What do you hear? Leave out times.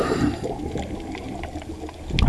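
Scuba regulator breathing underwater.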